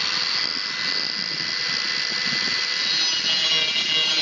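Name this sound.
circular saw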